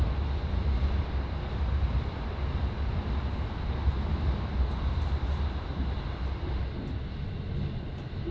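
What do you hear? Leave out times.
Steady, heavy rumble of an electric commuter train running at speed, heard from inside the car, as its wheels roll over the rails of a steel truss bridge.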